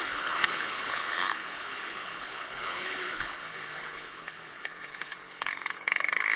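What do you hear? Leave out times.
Yamaha WR250F's four-stroke single-cylinder engine revving up and falling back again and again under race load on a dirt track, with steady wind rush on the microphone.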